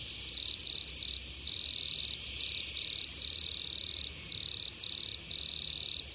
Soundscapes > Nature
cricket nemobius sylverstris
2 crickets "nemobius sylvestris" , close up. Recoded with stereo parabol, 1 meters from the crickets.